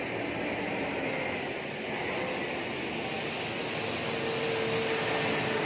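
Steady rushing background noise, with a faint hum held for about two seconds near the end.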